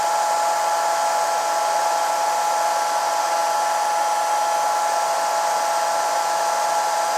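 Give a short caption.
Handheld hair dryer switched on, its motor whine rising briefly in pitch as it spins up.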